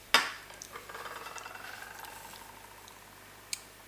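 Mouth sounds of a man tasting a runny, vinegary sauce. A sharp smack about a third of a second in, then a faint drawn-out squeaky sound that slowly falls in pitch, and a short click near the end.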